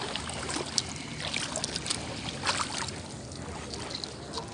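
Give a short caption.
Sea water splashing and dripping from a hoop net as it is lifted out of shallow water, in many small scattered splashes and drips.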